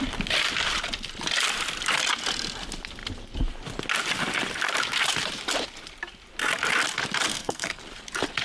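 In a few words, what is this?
footsteps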